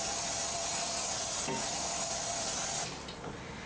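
Aerosol can of non-stick cooking spray hissing steadily into a glass baking dish, cutting off about three seconds in, with a single light knock midway.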